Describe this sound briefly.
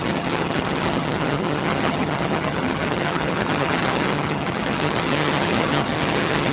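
Steady rush of wind buffeting an action camera's microphone as a skier descends a groomed run at speed.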